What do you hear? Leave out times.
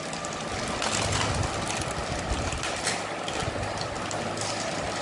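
Crunchy Kurkure snack sticks and chopped vegetables rustling and crackling as a hand stirs and breaks them on a plastic tray, with a foil snack packet crinkling and scattered sharp clicks.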